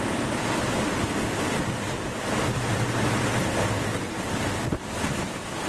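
Hurricane-force wind gusting hard over the microphone, a loud, continuous rush that eases briefly about four and a half seconds in.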